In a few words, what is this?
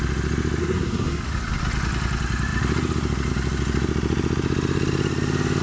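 motorcycle engine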